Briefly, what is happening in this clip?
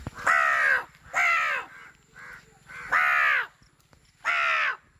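A man imitating crow caws to call crows in.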